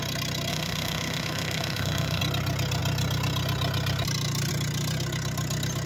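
Old tractor's diesel engine running loud and steady without a silencer, under load pulling a disc harrow. Its pitch shifts twice, about two seconds in and again past the middle.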